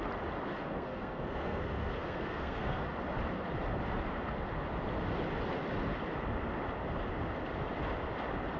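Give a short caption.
Whitewater rapids rushing steadily and loudly around an inflatable kayak, with wind buffeting the microphone.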